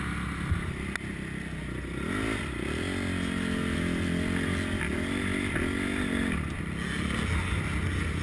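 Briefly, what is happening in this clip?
Motocross dirt bike engine revving up and down again and again as the rider accelerates and shuts off through the corners, heard over wind noise.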